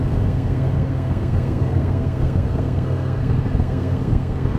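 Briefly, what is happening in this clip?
Boat engine running steadily under way with a low, even hum, mixed with the rush of water churning in the wake.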